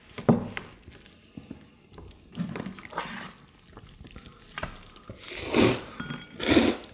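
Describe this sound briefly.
Utensils clinking against ceramic bowls and plates at a meal of soy-sauce marinated crab (ganjang gejang), along with the crab being pulled apart by gloved hands.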